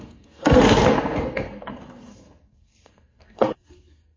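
One pull on the recoil starter of a 1957 Craftsman two-stroke mower, a heavy old rope whirring out as the engine turns over without firing, the rush fading within about two seconds. A single sharp knock follows about a second later.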